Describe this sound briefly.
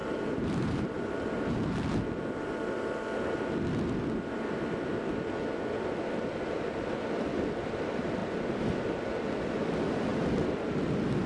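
Airflow rushing and buffeting over the onboard camera microphone of an RC flying wing in fast, low flight.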